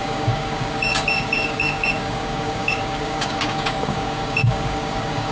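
Kaiweets HT100s non-contact voltage detector beeping in short high beeps: a quick run of about six, then two single beeps a couple of seconds apart. It is only just picking up the roughly 43 V AC test voltage, near the bottom of its detection range. A faint steady hum runs underneath, with a few soft clicks and a knock.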